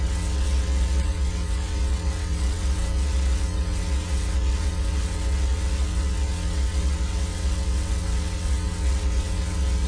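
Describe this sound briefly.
Steady electrical mains hum with its evenly spaced overtones and a light hiss, unchanging throughout.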